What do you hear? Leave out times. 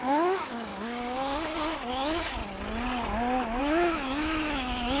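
Kyosho DRT's GXR18 nitro engine revving up and down over and over as the radio-controlled truck slides about.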